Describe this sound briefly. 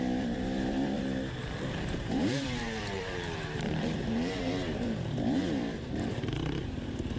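Dirt bike engine under hard riding on a rough trail, revving up and falling back again and again.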